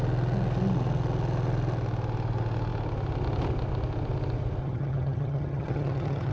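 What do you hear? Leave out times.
Motorcycle engine running at a steady pitch.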